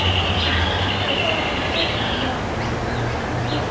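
An insect trills steadily on one high note and fades out about two and a half seconds in, with a few faint bird chirps.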